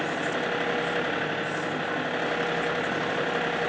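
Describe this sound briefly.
John Deere compact tractor's diesel engine running steadily while the backhoe boom is worked through its hydraulic control levers.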